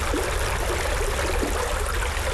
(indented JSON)
{
  "title": "Court-St.-Étienne, Belgique - Thyle river",
  "date": "2016-09-05 10:29:00",
  "description": "The Thyle river flowing, and a train quickly passing by.",
  "latitude": "50.61",
  "longitude": "4.54",
  "altitude": "83",
  "timezone": "Europe/Brussels"
}